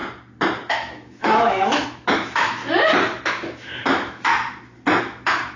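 Table tennis rally: a ping-pong ball clicking off paddles and the table in a steady back-and-forth, about two hits a second.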